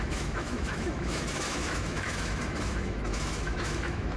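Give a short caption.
Wire supermarket shopping cart being pushed over stone floor tiles: its casters rolling with a steady low rumble and the wire basket rattling.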